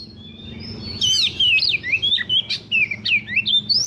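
Oriental magpie-robin singing. After a quiet first second it breaks into a loud, rapid phrase of varied whistles and notes that slide up and down in pitch.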